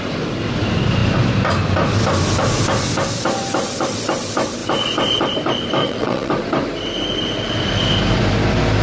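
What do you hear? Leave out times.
Café work sounds at an espresso bar.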